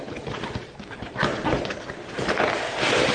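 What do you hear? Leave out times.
A cardboard shipping box of plants being unboxed by hand: packaging rustling and crinkling.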